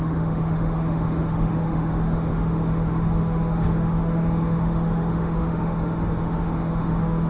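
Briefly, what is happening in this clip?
TVR V8S's V8 engine running at a steady cruise with tyre and road noise, heard from inside the car: an even drone that holds one pitch, with no revving or gear changes.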